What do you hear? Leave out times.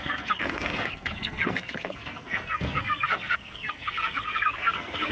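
A flock of young chickens peeping constantly in short, falling chirps.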